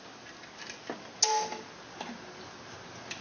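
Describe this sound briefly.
Irregular metallic clicks and clinks of steel drum brake shoes, springs and adjuster hardware being fitted by hand to the backing plate of a 1996 Chevy Tahoe's rear drum brake.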